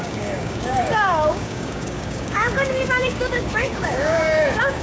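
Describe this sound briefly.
Steady hiss of a water jet from an open fire hydrant spraying and pattering onto the street.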